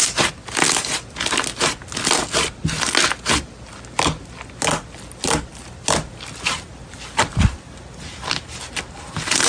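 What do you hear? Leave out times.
White fluffy slime being squeezed, stretched and folded by hand, giving clusters of sharp crackles and pops.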